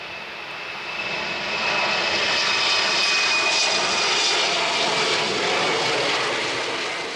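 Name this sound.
airplane engine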